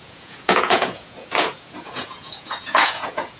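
A few short knocks and clatters of objects being handled: a pair about a second in, another soon after, and the loudest about three seconds in.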